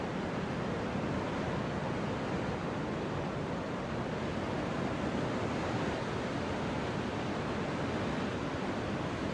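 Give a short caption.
Waterfall's falling water rushing loudly and steadily, with no change in level.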